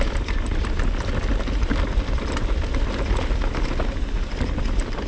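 Mountain bike descending a dirt singletrack at speed: the tyres run over the dirt with a continuous deep rumble, while the bike clatters and rattles over roots and stones in a rapid, irregular stream of clicks.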